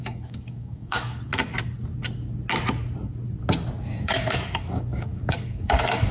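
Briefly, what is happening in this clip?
Light metallic clicks and taps of a wrench working the nuts on a brake booster's mounting studs as they are tightened.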